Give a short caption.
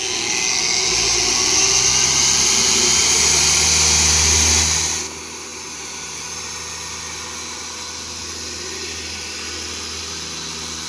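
Electric car polisher running on painted bodywork, working an all-in-one polish in under light pressure.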